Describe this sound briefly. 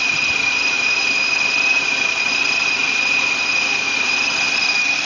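2001 Roush Mustang GT's V8 idling with a Paxton Novi 1000 centrifugal supercharger, whose steady high-pitched whine sits over the engine's low running.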